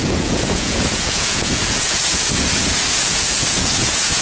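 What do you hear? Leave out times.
Heavy rain pouring down in a thunderstorm: a steady hiss of rain, with an uneven low rumble underneath.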